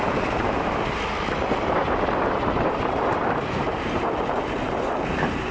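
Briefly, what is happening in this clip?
Case 580L backhoe-loader's turbocharged four-cylinder diesel engine running steadily while the machine drives, turns and works its hydraulics to lower a rear stabilizer leg.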